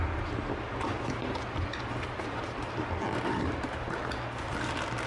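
Cardboard box being opened by hand: the outer sleeve slid off and the flaps pulled open, with scattered taps and scrapes of cardboard and a dull thump just after the start.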